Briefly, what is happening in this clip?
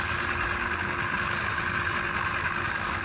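16-cylinder hot-air Stirling engine model running, a steady fast mechanical whirr from its pistons, crank and spinning propeller.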